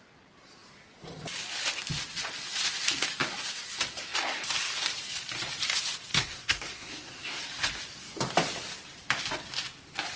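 Plastic cling film crinkling and crackling as hands wrap portions of cooked rice into flat packets. It starts about a second in and stops about a second before the end.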